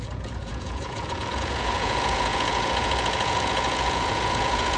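Bernina 480 computerized sewing machine running steadily as it sews a 9mm-wide decorative tulip stitch, with a steady motor whine; the sound gets a little louder about one and a half seconds in and eases off slightly near the end.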